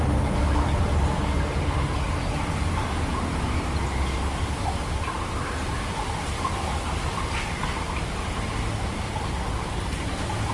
中華路五段375巷, Xiangshan Dist., Hsinchu City - In the channel below the track
In the channel below the track, Water flow sound, The train passes by, Zoom H2n MS+XY
30 August 2017, ~13:00